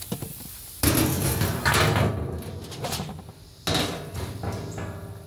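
Flat sheet-metal lid being dragged and set down over a cinder-block grill: a loud scraping metal clatter about a second in, then a second clang a few seconds later that fades away.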